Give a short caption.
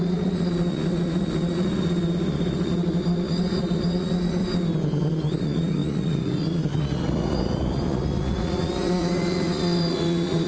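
Quadcopter's electric motors and propellers whining, heard from a camera mounted on the craft, with a high whine above the main hum.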